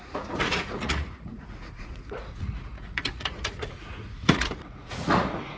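Scattered knocks, clatter and rattles of junk being handled and carried, with a sharper knock about four and a half seconds in.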